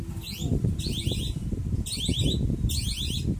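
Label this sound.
whistle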